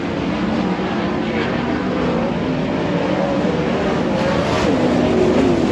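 Several dirt-track race car engines running together around the oval, their pitches rising and falling as the cars go down the straights and through the turns.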